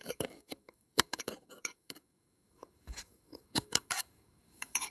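Flathead screwdriver clicking and scraping against a metal oil filter housing as its thin metal tabs are bent back down over the centre tube, in several short clusters of sharp metallic clicks.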